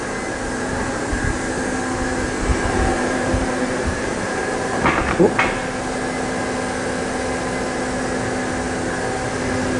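Hardinge VMC-1000 CNC vertical machining center running with its spindle turning at 1000 RPM: a steady machine hum with several held tones. A few brief knocks and a short falling squeak come about halfway through.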